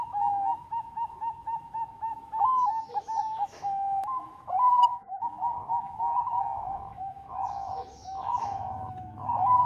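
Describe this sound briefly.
Zebra dove (perkutut, Bangkok strain) cooing continuously: phrase after phrase of rapid rippling, trilled coos, each opening with a short rising note, with brief high chirps between phrases.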